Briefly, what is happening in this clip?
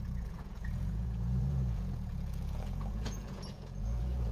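Off-road 4x4 vehicle engine revving up and down again and again.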